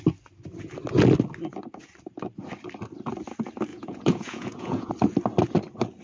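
Close rustling and irregular clicking from something being handled right at the microphone, with a loud rubbing burst about a second in.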